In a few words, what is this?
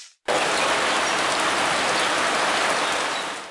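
sizzle and rain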